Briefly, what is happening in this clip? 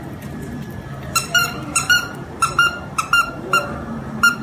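Squeaker in a plush frog toy squeaking as a dog bites and chews it.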